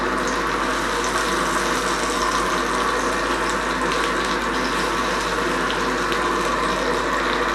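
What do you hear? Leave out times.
Hot oil sizzling and crackling steadily in a cast-iron skillet as a garlic clove, thyme sprigs and quartered button mushrooms fry in it.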